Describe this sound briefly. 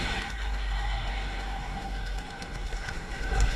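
KTM two-stroke enduro bike engine pulling under throttle with its pitch rising.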